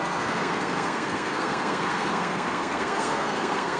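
Steady room noise: an even hiss with no distinct events.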